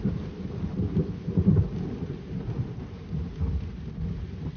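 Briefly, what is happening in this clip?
Thunder: low rumbling that swells and eases.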